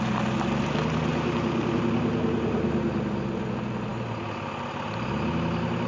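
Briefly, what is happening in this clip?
Road traffic: cars and trucks idling and creeping along in a queue.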